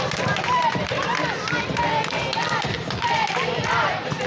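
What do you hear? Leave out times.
Game sounds of a 3x3 basketball match on an outdoor court.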